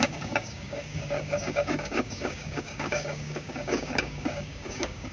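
A wooden stick scraping and tapping against the plastic and metal inside a car's windshield cowl opening: an irregular run of small clicks and scrapes.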